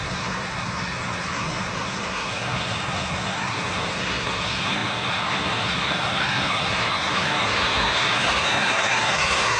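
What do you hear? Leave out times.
Model train with mid-train CSX diesel locomotives rolling past, a steady mechanical running noise over a low hum.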